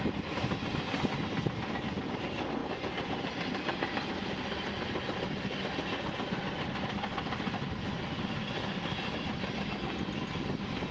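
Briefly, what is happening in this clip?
Freight train cars rumbling past: a steady roll of steel wheels on rail, with scattered clicks and clanks from the wheels and couplings.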